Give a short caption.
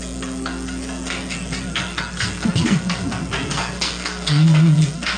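The last notes of an upright piano die away.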